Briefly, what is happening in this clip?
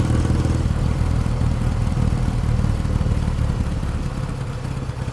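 Kawasaki W1 Special's vertical-twin engine running under way.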